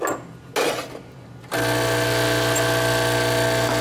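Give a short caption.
Clicks and knocks as the portafilter is locked into a Saeco Via Venezia espresso machine and shot glasses are set on its drip tray.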